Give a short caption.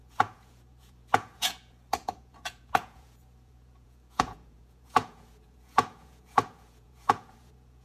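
Chef's knife slicing button mushrooms on a plastic cutting board.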